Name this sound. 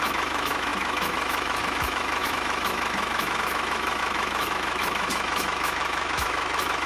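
engine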